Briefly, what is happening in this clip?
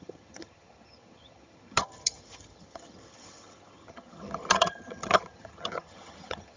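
Sharp metallic clicks and short rattles of handling at the air rifle and its scope-mounted camera.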